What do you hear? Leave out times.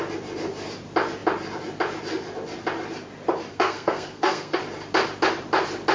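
Chalk writing Chinese characters on a chalkboard.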